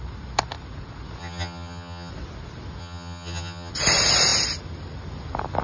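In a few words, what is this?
tire valve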